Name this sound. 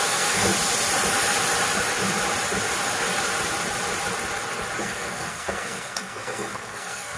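sizzling oil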